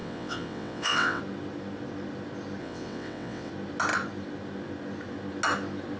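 A metal spoon clinking against a small glass bowl of spice filling: three sharp, ringing clinks a second or two apart, with a fainter one just before them, over a low steady hum.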